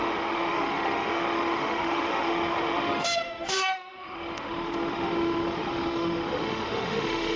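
Electric freight locomotive sounding two short, loud horn blasts about half a second apart, midway through, over the steady rumble and hum of the train running past.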